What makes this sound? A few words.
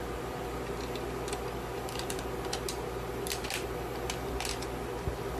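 pan lid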